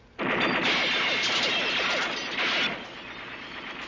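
A sustained burst of M60 machine-gun fire in a film soundtrack, starting suddenly about half a second in and lasting about two and a half seconds, then dropping to a quieter clatter.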